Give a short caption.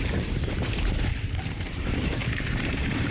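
Wind buffeting the microphone as a mountain bike descends a dirt trail at speed, with frequent knocks and rattles from the bike over rough ground.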